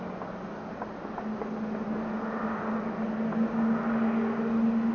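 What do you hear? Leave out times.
Distant electric train running along the line.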